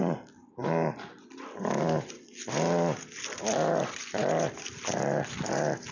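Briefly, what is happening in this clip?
Puppy growling in a string of short growls while tugging on a chew toy.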